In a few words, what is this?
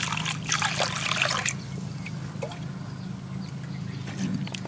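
water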